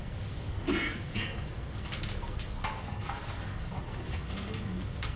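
Steady low background hum with scattered faint clicks, and a brief vocal noise from a person about a second in.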